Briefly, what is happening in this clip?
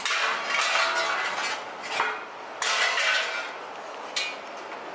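Metal clinking and clattering, with a few sharp knocks and stretches of hissy noise.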